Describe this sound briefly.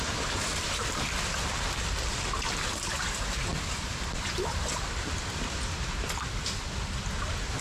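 Shallow canal water trickling and sloshing, with small splashes now and then, over a low steady rumble.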